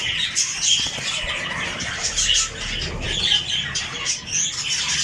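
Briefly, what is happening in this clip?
Budgerigars chattering: a busy, unbroken run of short high chirps and squawks.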